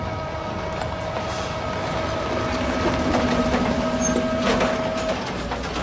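Fire truck driving past at close range, its engine noise swelling as it goes by, with a steady high siren-like tone that stops about four and a half seconds in.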